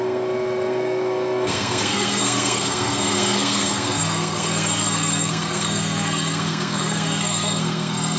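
A steady humming tone, cut off abruptly about a second in, then a Minimax SC 4 elite sliding table saw running steadily with a low hum as a board is pushed along its sliding carriage.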